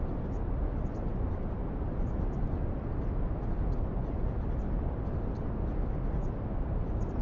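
Steady brown noise: an even, deep hiss heaviest in the low end and thinning out toward the top, with faint irregular high ticks flickering over it.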